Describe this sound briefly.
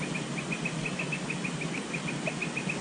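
An insect trilling, a rapid run of short pulses at one steady high pitch, over a steady background hiss.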